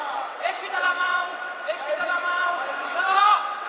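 Men's voices shouting in short, high-pitched calls, one after another.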